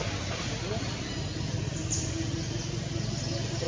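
A steady low rumble like a vehicle engine, with faint voices early on and a steady hum in the second half.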